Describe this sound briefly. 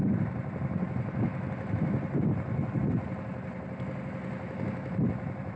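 Fishing boat's engine running steadily while under way, with gusts of wind buffeting the microphone in uneven surges.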